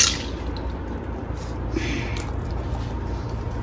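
Tomato pieces dropping into a large pot of broth: a short splash about a quarter-second in and a softer one about two seconds in, over a low steady hum.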